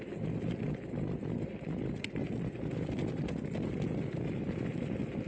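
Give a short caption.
Electric mountain bike riding over a rough trail.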